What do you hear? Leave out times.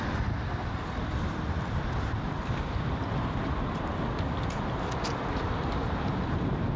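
Steady low outdoor rumble: wind buffeting the microphone over street and vehicle noise.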